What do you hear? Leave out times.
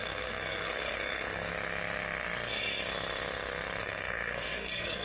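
Jackhammer hammering continuously in a fast, dense rattle.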